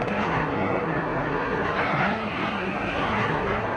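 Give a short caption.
Wind rushing and buffeting over the microphone of an action camera mounted on a Parkzone Radian RC glider in flight.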